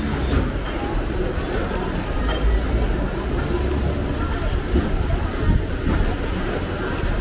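City street traffic: motor vehicle engines running and passing in a continuous low rumble, with faint thin high tones above.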